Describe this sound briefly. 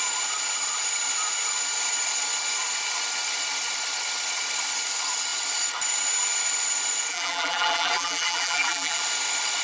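Drill press boring into a wooden block, the motor and bit running steadily as it cuts.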